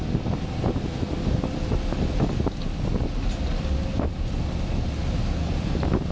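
Scania 124 truck's 12-litre six-cylinder diesel heard from inside the cab while driving, a steady low drone with frequent short knocks and rattles from the cab and tyres on the snowy road.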